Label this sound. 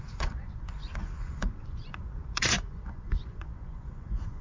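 camera shutter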